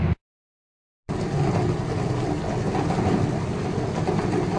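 Water with eggs in it boiling hard in a steel pot: a steady bubbling noise, after a brief dead gap near the start.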